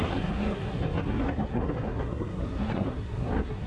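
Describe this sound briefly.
Wind buffeting the microphone on a moving motorbike taxi, with road and traffic noise underneath.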